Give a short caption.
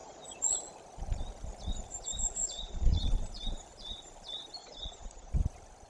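Small songbirds calling.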